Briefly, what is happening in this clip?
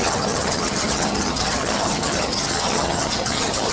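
Clogging taps from several dancers' shoes on a wooden stage floor: a fast, dense, continuous clatter of metal taps.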